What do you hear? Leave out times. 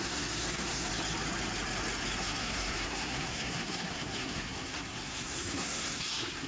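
Tractor diesel engine running steadily, with a constant hiss over it.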